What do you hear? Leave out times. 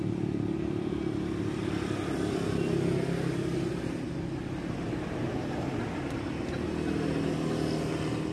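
A motor vehicle engine, motorcycle-like, running steadily.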